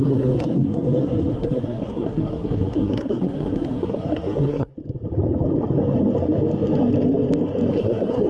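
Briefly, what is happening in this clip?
Muffled underwater water noise, a low rushing and gurgling, as picked up by a camera under the sea. It shifts abruptly in level and texture several times.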